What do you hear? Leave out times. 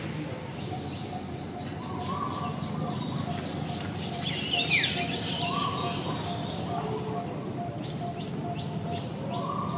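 Birds calling.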